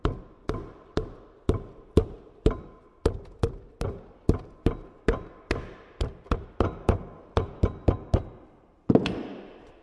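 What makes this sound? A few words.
hammer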